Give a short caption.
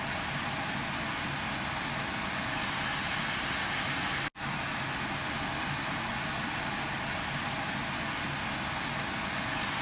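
Steady rushing noise of soup cooking over a lit gas burner, with a faint low hum.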